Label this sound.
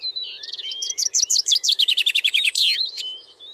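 songbird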